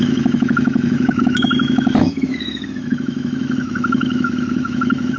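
Harley-Davidson V-Rod Night Rod Special's V-twin engine running loudly as the motorcycle pulls away, then about two seconds in dropping in level and falling steadily in pitch as it rides off.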